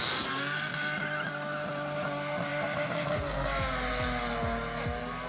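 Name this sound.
car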